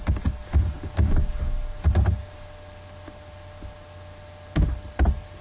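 Computer keyboard being typed on: irregular keystrokes in short clusters, with a pause of about two seconds in the middle.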